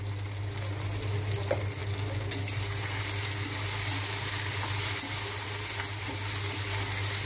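Cubed potatoes and sliced onions sizzling in oil in a steel kadai while a spatula stirs and scrapes them around the pan, with a short knock of the spatula on the pan about one and a half seconds in. A steady low hum runs underneath.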